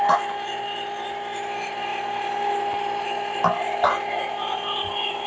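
Countertop ice cream maker's motor running with a steady hum, churning ice cream that has reached its finished, thick consistency. A few light clicks are heard, at about half a second and again around three and a half seconds in.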